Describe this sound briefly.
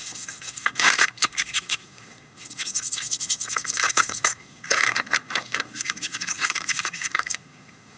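Stiff brush scrubbing caked grime off the plastic housing and handles of a Stihl MS170 chainsaw: bursts of quick, scratchy back-and-forth strokes with short pauses and sharp clicks as the tool knocks the plastic.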